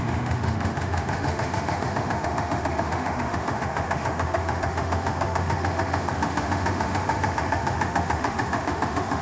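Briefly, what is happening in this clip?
Eicher 241 tractor's single-cylinder diesel engine running steadily as the tractor works a front loader with a bucket full of sand.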